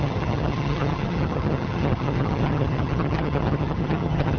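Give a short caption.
Passenger train running steadily along the track, heard from inside the carriage: a constant rumble of wheels on rail with many faint clicks, and wind on the microphone.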